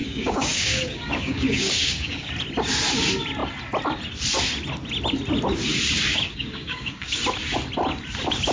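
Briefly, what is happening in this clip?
A hen clucking while she and a brood of ducklings peck crumbled feed off a paper sheet: many quick, sharp taps and scratchy rustles of bills striking the paper.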